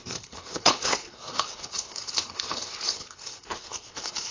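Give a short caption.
Sealed trading-card packs being handled and opened, their wrappers crinkling and rustling, with irregular sharp taps and clicks.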